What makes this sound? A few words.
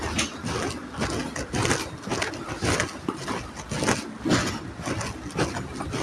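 footsteps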